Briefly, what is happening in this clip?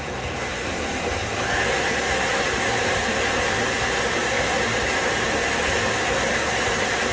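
Stand mixer motor running steadily as its paddle beats the wet cookie-dough ingredients (sugars, coconut oil, almond milk) in a metal bowl.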